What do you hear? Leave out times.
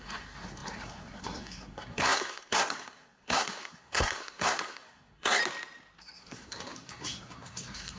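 A CZ 9 mm pistol firing fast pairs and short strings of shots during an action-shooting stage, with short pauses as the shooter moves between positions.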